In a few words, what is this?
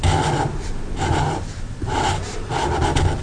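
marker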